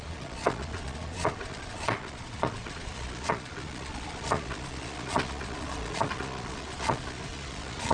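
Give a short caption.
Cleaver slicing an onion on a wooden chopping board.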